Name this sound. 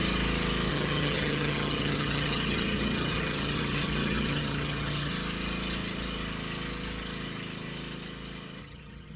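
boat engine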